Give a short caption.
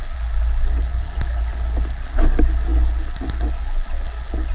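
Underwater sound picked up through a camera housing: a steady low rumble of moving water.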